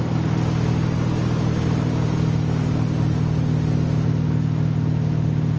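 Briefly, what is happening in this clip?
Motorboat engine running steadily at towing speed, with the rush of its wake water.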